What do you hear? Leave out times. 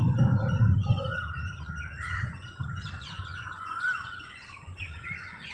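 Morning bird chorus: many birds chirping and calling, with a few high whistles that fall in pitch. A low rushing sound swells and fades several times underneath.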